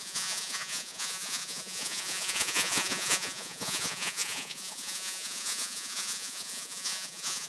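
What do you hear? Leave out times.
Hands squeezing and rubbing pounded galangal marinade into chunks of silver carp, making wet squishing with a dense crackle in irregular bursts.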